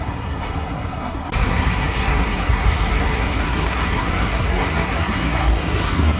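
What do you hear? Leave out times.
City bus engines: a bus driving through the interchange with a steady hum and drifting whine.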